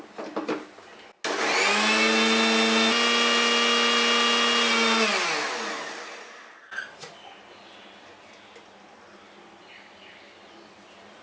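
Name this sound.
mixer grinder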